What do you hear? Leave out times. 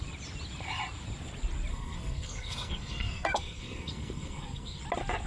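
Knife cutting tomatoes on a wooden chopping board: scattered sharp knocks of the blade on the wood.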